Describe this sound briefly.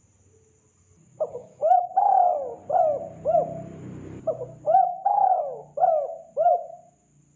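Spotted dove (tekukur) cooing: about eight phrases, each a quick run of several rounded coo notes.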